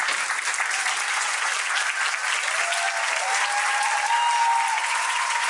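Theatre audience applauding steadily, with cheering calls rising over the clapping from about halfway through.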